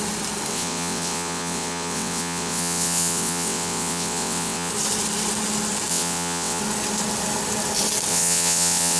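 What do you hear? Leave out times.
Butter and cubes of herb-seasoned cobia sizzling on a hot ridged stovetop grill pan. The sizzle swells louder several times, over a steady low hum.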